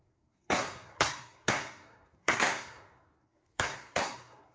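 Firecrackers going off: about six sharp, loud bangs in quick, uneven succession, each with a short echo.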